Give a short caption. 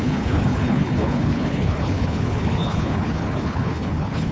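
Honda Forza scooter's engine idling steadily, a low hum with a few light clicks over it.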